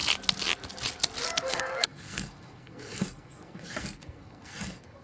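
Knife blade scraping the scales off a large goldfish on a wooden chopping board in quick, rapid strokes, then slower single knife cuts scoring the fish's flesh, four of them about a second apart.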